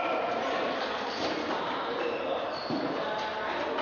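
Busy table tennis hall: voices of players and onlookers, with a louder voice right at the start, and a few scattered clicks of celluloid ping-pong balls striking tables and paddles in the hall's reverberation.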